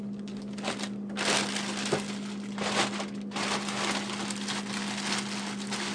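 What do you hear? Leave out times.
A large clear plastic bag rustling and crinkling in uneven bursts as it is pulled down over a small espresso machine and gathered closed at the top by hand.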